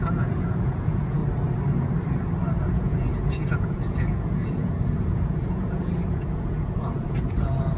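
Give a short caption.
Steady low rumble inside the cabin of a Mazda Demio XD driving at town speed: its 1.5-litre four-cylinder turbodiesel mixed with tyre and road noise, with little diesel clatter: the occupants find its diesel sound well suppressed.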